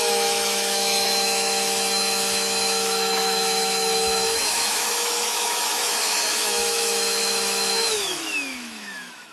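Bissell upright vacuum cleaners running with a steady motor whine, then switched off about eight seconds in, their motors winding down with the pitch falling until they go quiet.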